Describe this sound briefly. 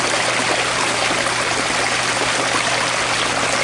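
Small rock waterfall in a backyard pond splashing steadily, water trickling over the stones and falling into the pond.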